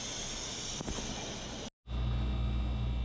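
Water hissing and bubbling in an aerated live-crab tank, with a single knock about a second in. After a sudden cut just before halfway, a louder steady low machine hum from the shop's tank equipment.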